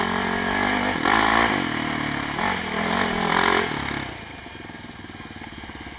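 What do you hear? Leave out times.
ATV engine revving up and down as the quad is ridden hard on a rough dirt trail.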